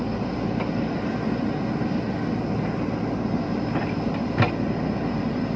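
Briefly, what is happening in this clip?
JCB 3DX backhoe loader's diesel engine running steadily under load as the backhoe arm digs earth, with a few sharp clanks from the arm and bucket.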